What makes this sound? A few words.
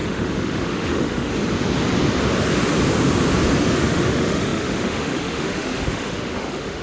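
ocean waves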